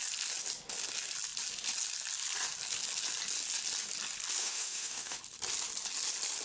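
Clear plastic film crinkling continuously as it is handled and pulled off a phone case, with two brief pauses.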